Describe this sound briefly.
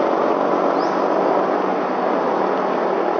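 A steady motor hum with a few sharp clicks.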